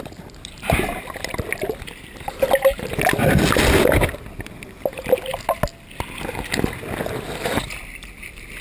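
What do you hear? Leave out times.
Lake water sloshing, gurgling and splashing around a GoPro camera's sealed underwater housing as it moves below and back up through the surface, heard through the housing.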